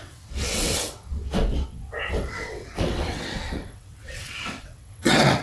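A man breathing out hard while exercising: a short, noisy outward breath about half a second in and a louder, cough-like one near the end, with fainter breath and movement noise between.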